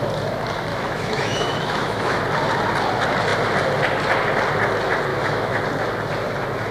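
Large indoor audience applauding steadily as it rises to its feet. A short high rising glide, such as a whistle or cry, sounds above the clapping about a second in.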